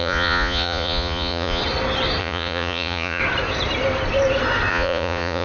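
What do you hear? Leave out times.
Several birds calling outdoors.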